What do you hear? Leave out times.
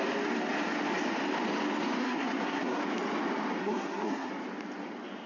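Passenger train carriages rolling slowly past a station platform.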